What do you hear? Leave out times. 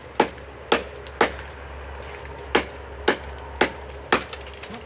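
Small axe chopping into a standing tree trunk.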